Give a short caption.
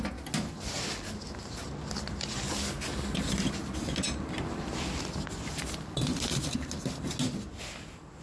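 Metal letterbox flaps clacking and rattling open and shut, one after another, as cards are pushed through a bank of apartment mailboxes.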